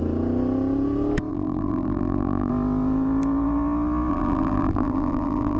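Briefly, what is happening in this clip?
Sport motorcycle engine pulling away from a stop, its revs climbing steadily.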